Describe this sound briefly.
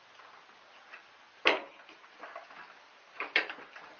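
Sharp clicks and knocks of parts being handled in a car's engine bay during a battery replacement.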